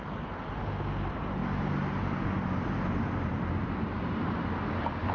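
Steady street traffic noise with a low engine-like hum that swells from about half a second in. A few short squeaky chirps come near the end.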